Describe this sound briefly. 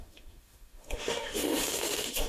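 Close-miked wet slurping and sucking of raw soy-sauce-marinated crab held to the mouth, the meat and marinade drawn out of the shell.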